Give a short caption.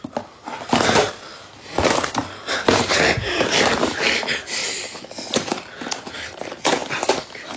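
A sheet of cardboard being snatched and handled in a tussle between two people.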